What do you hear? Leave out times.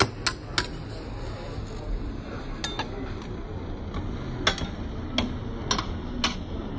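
Metal spatulas tapping and clicking against the steel cold plate of a rolled ice cream machine, in sharp separate taps.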